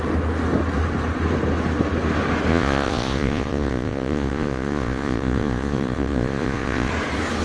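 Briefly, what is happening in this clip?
Wind rushing over the microphone of a handlebar-mounted camera on a moving bicycle: a steady low rumble.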